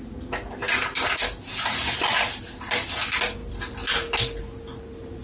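A piece of printed paper photo being bitten off and chewed: a run of short, crackly paper rustles from about half a second in until past the middle, then quiet.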